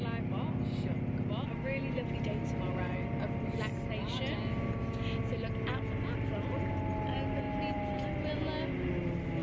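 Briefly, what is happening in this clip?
Train running, heard from inside the carriage.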